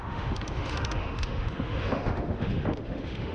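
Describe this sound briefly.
Wind buffeting the action camera's microphone as a Nukeproof mountain bike rides fast over dirt jumps, with a low rumble from the knobby tyres on packed dirt and frequent short knocks and rattles from the bike.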